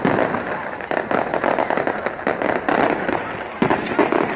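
Fireworks going off: a rapid, irregular string of sharp bangs and crackles, with a brief lull a little before the end.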